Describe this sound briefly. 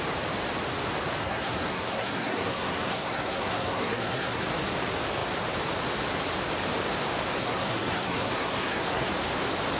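A stream rushing over rocks.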